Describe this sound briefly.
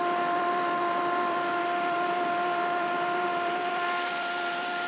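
Homemade air raid siren, an electric fan motor spinning inside a cardboard concrete-form tube with holes cut around it, wailing loudly at a steady pitch over a rush of air.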